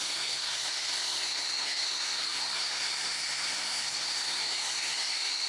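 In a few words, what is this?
angle grinder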